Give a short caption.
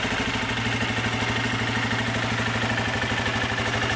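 Benelli Imperiale 400's air-cooled single-cylinder engine idling steadily through its peashooter exhaust.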